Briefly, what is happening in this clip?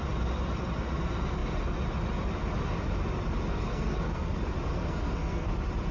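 Iveco Eurocargo truck's diesel engine running, heard from inside the cab as a steady low hum under a broad hiss.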